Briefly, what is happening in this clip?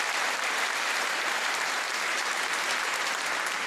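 Large audience applauding, loud and steady.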